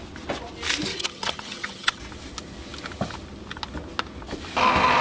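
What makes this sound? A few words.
dough mixer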